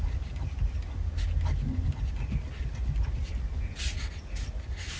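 Ballpoint pen writing on paper: faint, short scratching strokes, the clearest two near the end, over a low steady hum.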